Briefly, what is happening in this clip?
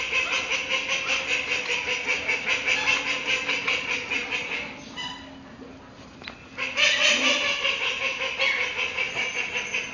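White domestic ducks quacking in rapid, continuous runs.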